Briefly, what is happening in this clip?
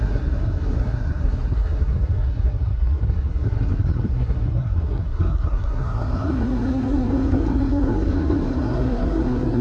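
BMW R1150GS boxer twin running while riding, under heavy wind buffeting on the microphone.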